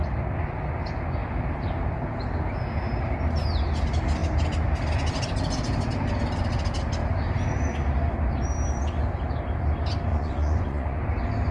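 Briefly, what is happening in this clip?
Steady low outdoor rumble with a few faint, short high bird chirps scattered through.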